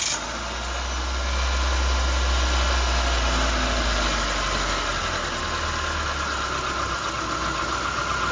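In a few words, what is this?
car engine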